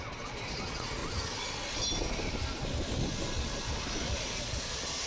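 Steady mechanical rumble from the rescue crew's working equipment, with a sharp crack and ringing glassy clink about two seconds in as the car's side window is broken.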